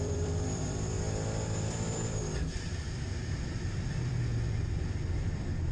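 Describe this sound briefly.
Supercharged 392 Hemi V8 in a RAM 1500 pickup, heard from inside the cab. It rumbles at low revs.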